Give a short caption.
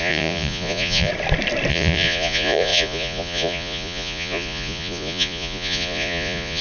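Underwater sound picked up by an action camera in its waterproof housing while snorkelling: muffled water movement and sloshing, with scattered sharp clicks throughout and a few louder swells.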